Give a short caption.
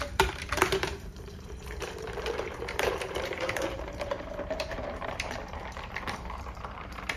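Walnut agua fresca poured from a pitcher into a glass jar over ice cubes.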